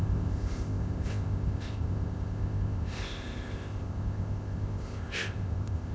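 A man breathing hard through an abdominal exercise: short, sharp breaths and one longer exhale of about a second just past halfway, over a steady low hum.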